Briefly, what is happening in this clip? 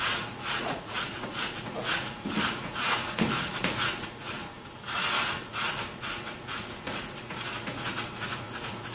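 Corded electric hair clippers running with a steady buzz, pushed through hair in quick repeated strokes.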